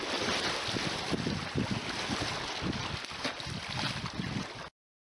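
Wind buffeting the microphone over choppy lake water, a steady rushing noise with repeated low gusty thumps, cutting off abruptly about five seconds in.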